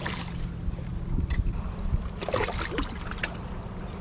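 Water lapping and sloshing against a rocky shoreline, with wind rumbling on the microphone and a few faint knocks and rustles as a striped bass is handled over the rocks.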